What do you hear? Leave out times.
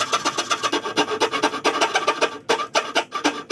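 Hand saw cutting a wooden block clamped in a vise, in quick, even back-and-forth strokes with a few short pauses.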